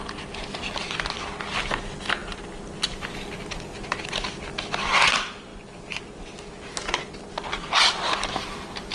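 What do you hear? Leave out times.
Cardboard box packaging being handled: rustling, scraping and light clicks as the paperboard insert is lifted and pulled apart.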